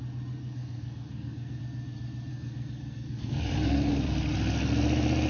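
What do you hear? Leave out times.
Single-turbo 5.3-litre LS V8 idling.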